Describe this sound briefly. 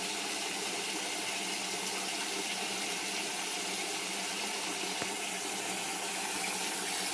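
Brastemp top-loading washing machine working with its tub full of water. Steady rushing and churning of water, with a low motor hum under it.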